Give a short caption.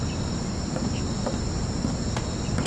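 Night ambience of crickets chirring steadily and quietly.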